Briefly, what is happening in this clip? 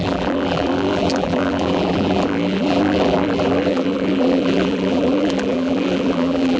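Enduro motorcycle engine revving hard, its pitch rising and falling again and again as the rider accelerates and shifts along a dirt track.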